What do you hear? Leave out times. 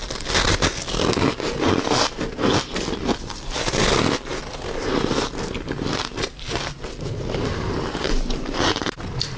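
Close-miked ice being bitten and chewed: a dense run of crisp cracks and gritty crunches, one bite after another.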